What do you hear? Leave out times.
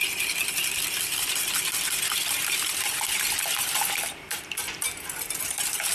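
A stainless steel wire whisk beating eggs, grated cheese and black pepper in a glass bowl: rapid clinking and scraping of the wires against the glass, with two short pauses.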